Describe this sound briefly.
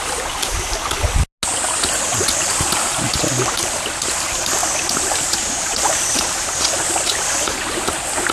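Stone pestle pounding chillies and garlic in a coconut-shell bowl.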